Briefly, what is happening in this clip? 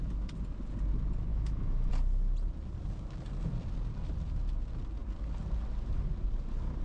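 A 2013 Toyota Fortuner's 3.0 L D4D four-cylinder turbo-diesel engine runs steadily under way, with tyre and road noise as a constant low rumble.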